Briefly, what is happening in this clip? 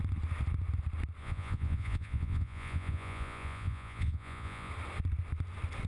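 Wind rushing and buffeting over a helmet-mounted action camera at downhill racing speed, a continuous deep rumble full of irregular gusty flutters, with skis scraping and chattering over the hard-packed snow beneath.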